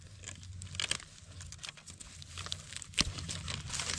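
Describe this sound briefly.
Dry leaf litter and dry bamboo stems rustling and crackling as a hand works through a bamboo clump to break off shoots.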